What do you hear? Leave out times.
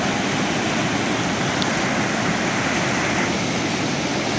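Steady rushing and churning of the fast, silt-laden Panjkora River, an even unbroken wash of water noise.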